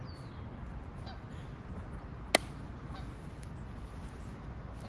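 Geese honking faintly over a steady low outdoor rumble. Near the middle a single sharp click stands out as the loudest sound.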